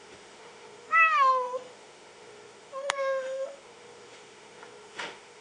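A domestic cat meowing twice: the first call falls in pitch, the second is flatter and steadier and begins with a sharp click.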